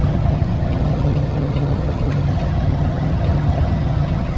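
Steady low rumble of a semi-truck's diesel engine and tyre noise, heard from inside the cab while driving.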